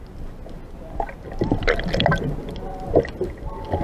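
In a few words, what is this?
underwater splash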